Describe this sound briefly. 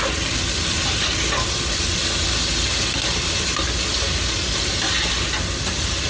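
Sliced onions sizzling as they sauté in butter in a pot, with occasional knocks and scrapes of a spoon stirring them.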